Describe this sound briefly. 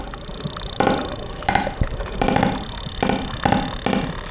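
Sperm whales clicking underwater.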